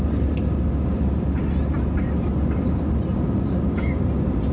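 Airbus A320 cabin noise in the climb after takeoff, heard inside the cabin over the wing: a steady deep rumble of the engines and rushing air.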